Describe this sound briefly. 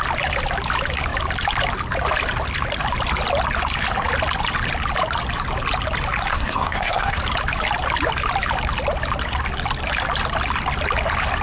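A small stream of water trickling over a mossy rock and splashing into a shallow pool, steady and unbroken.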